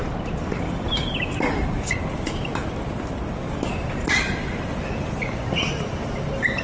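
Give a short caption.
Tennis-court ambience: scattered sharp knocks of tennis balls being hit or bounced.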